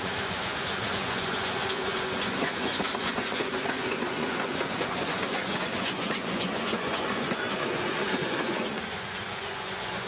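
Class 52 2-10-0 steam locomotive hauling a passenger train past, with wheels clicking over rail joints in a quick run of clicks from about two to eight seconds in. About nine seconds in the sound drops to a quieter, more distant running train.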